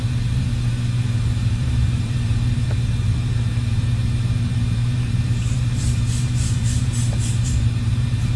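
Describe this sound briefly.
Scissors snipping through a thick lock of long hair.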